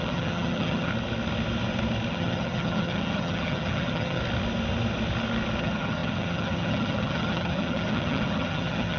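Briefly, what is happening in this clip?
Bell 430 helicopter's twin turboshaft engines and rotor running steadily, a continuous whine-and-rotor drone with several steady tones and no change in power.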